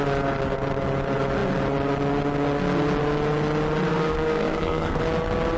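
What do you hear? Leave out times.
Racing kart engine heard from onboard at full throttle.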